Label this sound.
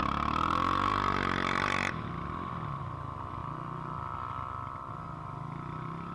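dirt bike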